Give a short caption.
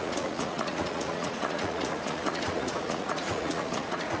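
Vintage stationary engines running with a dense, steady mechanical clatter of firing strokes and valve gear.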